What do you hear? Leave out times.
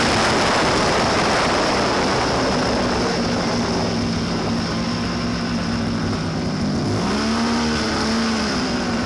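Snowmobile engine running at speed over a steady rush of noise.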